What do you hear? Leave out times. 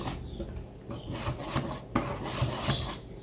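Wire whisk beating a thin custard mixture in a stainless steel bowl: a faint, quick, steady pattering of the wires swishing through liquid and ticking against the metal, with a few brief pauses.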